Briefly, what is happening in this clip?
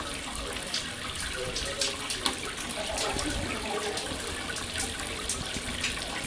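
Steady water-like hiss with scattered sharp drips and ticks.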